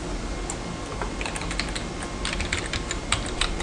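Typing on a computer keyboard: a quick run of key clicks that begins about a second in and continues to near the end.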